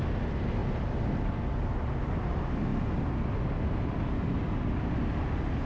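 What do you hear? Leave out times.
Steady vehicle noise from riding through city traffic.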